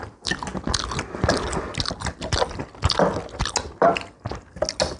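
Several people eating at a close microphone: chewing and biting noises, with short irregular clicks of chopsticks against bowls and plates.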